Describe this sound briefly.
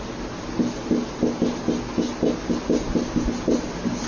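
Marker pen writing on a whiteboard: a run of short, quick strokes as a formula is written out.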